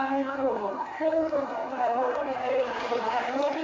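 A man's voice over a stadium public-address loudspeaker, echoing so that the words are hard to make out.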